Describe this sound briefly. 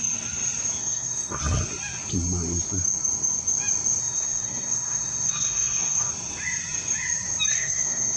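Loud, steady, high-pitched drone of insects.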